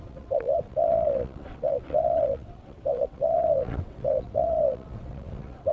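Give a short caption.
Spotted dove cooing over and over: short, low arched coos in groups of two or three.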